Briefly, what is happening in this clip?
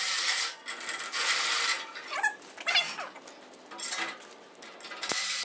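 Cordless impact driver spinning a sprint car reamer through a tight nylon torsion-bar bush in short bursts, with squeaks from the nylon as it is cut out.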